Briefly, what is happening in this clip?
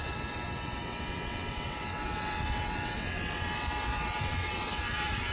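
Station train-approach indicator sounding its warning.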